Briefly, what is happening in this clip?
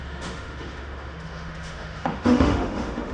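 Building-site noise: a steady machine hum with a low tone that comes and goes, and irregular metal clanks and knocks.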